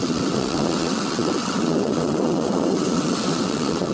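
Wind buffeting the microphone over the steady rush of rough sea breaking against a rocky shore.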